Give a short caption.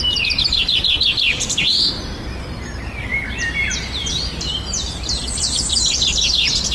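Songbirds singing and calling, many short trills and chirps overlapping.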